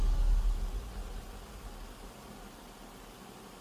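A deep low boom dies away over about the first second and a half, leaving a steady faint hiss.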